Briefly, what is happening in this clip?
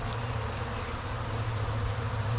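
A swarm of honeybees in flight, the many bees together making a steady, unbroken buzzing hum.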